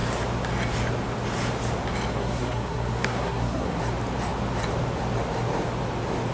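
Hand-held sanding tool rubbing along the cut edge of a sewn leather clutch in short strokes, roughly two a second, grinding the rough, fuzzy leather edge smooth and flat. A steady low hum runs underneath.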